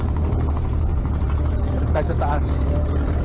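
A creek boat's engine running with a steady low drone under way, with people's voices heard briefly near the middle.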